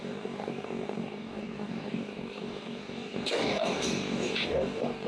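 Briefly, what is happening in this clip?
Driving sounds from dashcam clips: a steady engine drone heard inside a vehicle.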